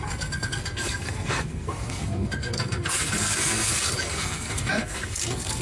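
Metal clinks and taps as the ball valve and spout pipe of a screw oil press's outlet are handled over a stainless steel bowl, then a stream of oil begins pouring into the bowl. A steady low hum runs underneath.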